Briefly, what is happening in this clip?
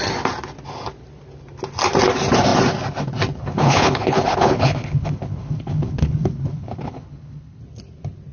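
Wallpaper panels rustling and scraping as they are handled and pressed flat against the wall.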